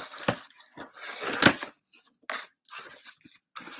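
Cardboard shipping box being opened by hand, with packing tape slit and the flaps scraped and pulled open in short, irregular bursts. Metal bangles clink now and then.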